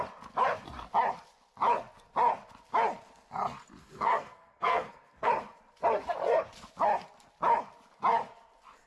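Pit bull-type dog barking repeatedly at a wild boar, a steady run of short barks about two a second, with a brief pause near the end.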